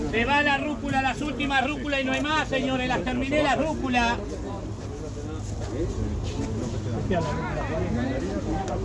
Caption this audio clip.
Market in Montevideo
A short walk in a market place in Montevideo, Uruguay
simple recording device: Samsung Note 10 mic used
not high quality